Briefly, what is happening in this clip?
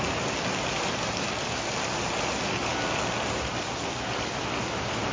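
Steady rain falling on pavement and roofs, an even hiss of drops.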